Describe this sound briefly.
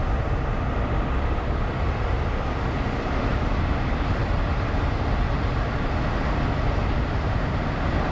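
Car driving along a road: steady tyre, engine and wind noise with a deep rumble underneath.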